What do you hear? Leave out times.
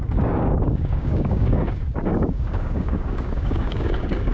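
Wind buffeting the microphone of a helmet- or body-mounted camera on a mountain bike riding fast down a dirt trail, a steady heavy rumble. Knobby tyres on dirt and the bike's rattle come through as repeated short louder rushes over the bumps.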